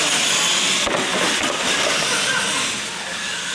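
Radio-controlled monster trucks accelerating across a concrete floor: a steady hiss of electric motors and tyres with a faint rising whine, and two sharp knocks a little over half a second in and again about half a second later.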